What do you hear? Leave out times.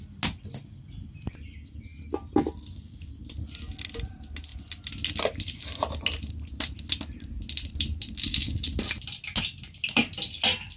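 Metal ladle and spoon clinking and scraping against aluminium cooking pots, over the crackle of a wood fire.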